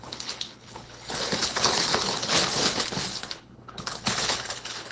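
Shipping packaging being handled and crumpled: crackling plastic and paper wrapping, loudest through the middle, with a brief pause about two-thirds of the way through.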